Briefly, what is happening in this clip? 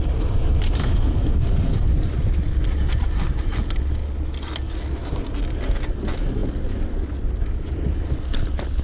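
Bicycle riding along a paved path: a steady low rumble of wind on the microphone and tyre noise, with scattered rattling clicks from the moving bike.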